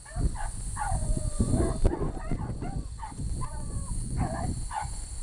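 Beagle baying on a rabbit's trail: about a dozen short yelps and drawn-out bawls, with one long falling bawl about a second in.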